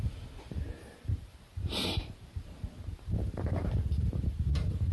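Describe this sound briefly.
Handling noise from a hand-held camera close to the microphone.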